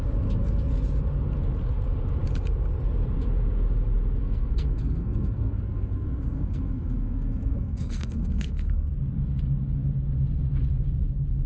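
Steady low rumble of engine and road noise heard inside the cabin of a 2015 Ford Taurus SHO, with its twin-turbo 3.5-litre EcoBoost V6, as it drives along. A few light clicks and rattles come about seven and a half to eight and a half seconds in.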